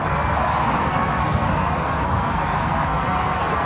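Hoofbeats of a horse walking on soft paddock earth, over a steady background hiss with birds chirping high and thin.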